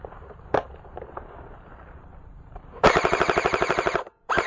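Electric airsoft M16-style carbine firing on full auto: one rapid burst of about a second, then a short second burst near the end. Before it, brush rustles and scrapes against the gun.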